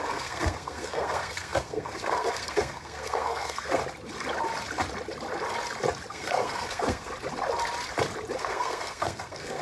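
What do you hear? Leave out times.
Water splashing and sloshing as legs march knees-up through shin-deep water in an inflatable pool, a splash at each step in a steady rhythm.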